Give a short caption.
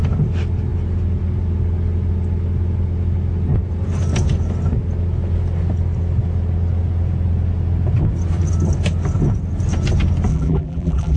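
Steady low hum of a car running at idle, heard from inside the cabin.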